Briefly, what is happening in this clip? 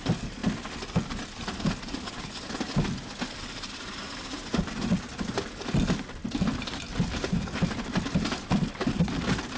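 Drum kit, bass guitar and electric guitar dragged over a wet road surface, picked up through the guitars' line signal and an overhead drum mic.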